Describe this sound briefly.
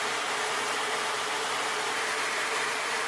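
Steady jet engine and airflow noise of a B-52H bomber heard inside the cockpit.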